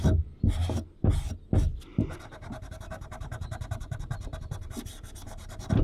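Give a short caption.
Scouring pad scrubbed rapidly back and forth along the oiled steel blade of a pair of secateurs, a fast rasping rub, working resin and dirt off the blade.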